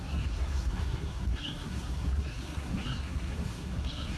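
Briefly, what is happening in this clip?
Wild birds calling.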